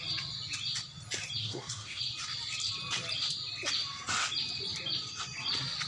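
Small birds chirping in the background, short high chirps repeating about twice a second, with scattered light clicks and rustles.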